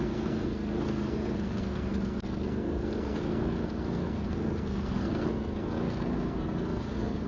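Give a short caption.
ATV engine running steadily under load while the quad wades through deep creek water, with water churning around the machine.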